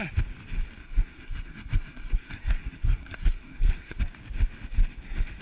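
A runner's footfalls on grass, heard as dull thumps through a body-worn action camera, keeping an even stride of about two and a half steps a second. A brief falling tone sounds right at the start.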